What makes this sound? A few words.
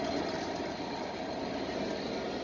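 train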